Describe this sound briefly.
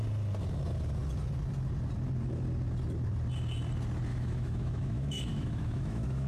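Sport motorcycle's engine running under way.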